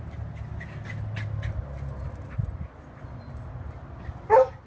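A dog gives one short, loud bark near the end, over a low rumble and faint ticks.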